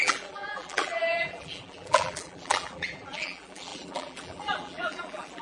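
Pickleball paddles hitting a plastic ball in a rally: a string of sharp pops about a second apart, the loudest a little past one and a half seconds in. Faint voices sound behind them.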